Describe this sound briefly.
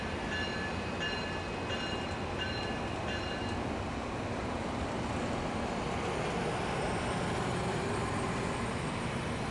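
Passenger trains rolling past on the rails.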